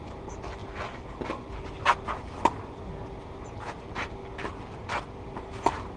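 Tennis ball struck by rackets during a rally: four sharp pops, at the very start, about two seconds in, about half a second after that, and near the end. Between the shots, tennis shoes scuff and slide on the clay court surface.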